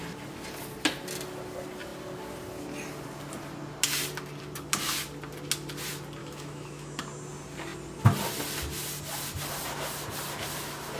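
A sponge scrubbing the enamel inside of an oven in short, irregular rubbing strokes, with a few sharp knocks, the loudest about eight seconds in.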